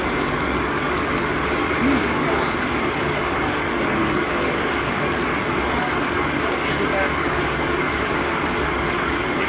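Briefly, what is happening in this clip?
Steady, loud drone of a ship's machinery: an even rushing noise with a low hum underneath, unbroken throughout.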